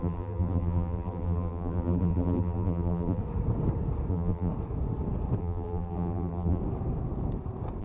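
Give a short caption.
Wind rushing over the microphone and tyres rumbling on a tarmac path.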